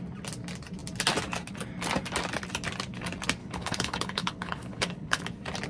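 A makeup brush set's packaging being opened by hand: a rapid, uneven run of small clicks and crackles, with a couple of brief louder rustles about one and a half seconds in.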